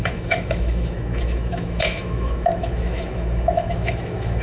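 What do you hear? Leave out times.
Plastic food-chopper bowl being tipped and handled over a bowl of minced meat as the chopped onion and herb mix is knocked out of it.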